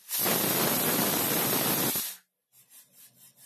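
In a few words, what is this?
pressure cooker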